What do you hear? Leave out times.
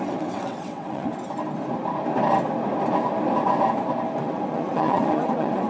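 Inside a JR Kyushu 305 series EMU motor car on the move: a steady running noise with a level hum from the Toshiba permanent-magnet synchronous motors and inverter. Now and then the wheels clatter over the track.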